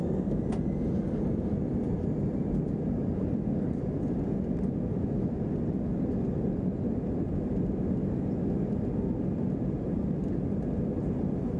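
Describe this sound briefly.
Airbus A320's jet engines at takeoff thrust heard inside the cabin during the takeoff roll: a loud, steady, deep rumble that holds level.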